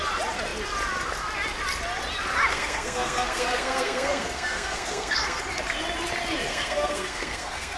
Eversten Holz, Oldenburg - kids marathon in the forest
Brunnenlauf marathon, a flock of kids passing-by in the forest
(Sony PCM D50, Primo EM172)
Oldenburg, Germany, June 2015